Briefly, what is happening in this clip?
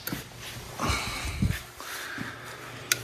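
Gas furnace inducer draft motor energised by the control board's self-test.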